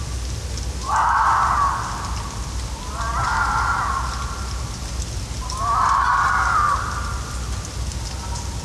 Soundscapes > Nature
scary fox at night
britany, countryside, field-recording, fieldrecording, forest, fox, frightening, horror, nature, night, rain, scaring, scary, screaming, soundscape